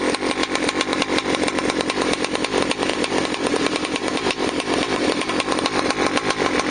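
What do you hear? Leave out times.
Goped GSR60 two-stroke engine with a tuned expansion pipe running steadily at an even speed, a rapid stream of firing pulses. It is the engine's first run on the completed scooter.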